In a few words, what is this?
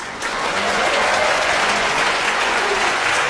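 audience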